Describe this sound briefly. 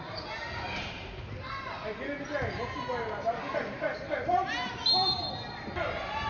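Basketball dribbled and bouncing on a hardwood gym floor amid the running of a game, with brief high squeaks and indistinct shouting voices echoing in a large gym hall.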